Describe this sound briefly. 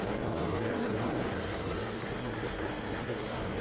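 Thunderstorm ambience for sleep.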